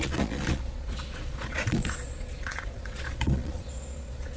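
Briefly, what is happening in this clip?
Light clicks and knocks of the metal parts of an electric fan motor being handled and fitted together by hand.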